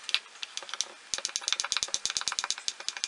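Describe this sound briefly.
Hand screwdriver driving screws through a cast-iron bottle opener into a wooden board: scattered clicks and scrapes.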